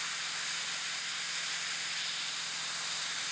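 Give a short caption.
Airbrush spraying paint through a stencil onto a fishing lure.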